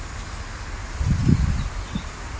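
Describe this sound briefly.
Outdoor garden ambience with a few faint bird chirps and low rumbles on the microphone. A single sharp click.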